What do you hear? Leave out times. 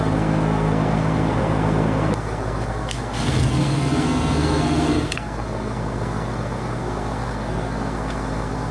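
Cordless drill running in about four short bursts, boring holes through the wall for pipes, over a steady low hum.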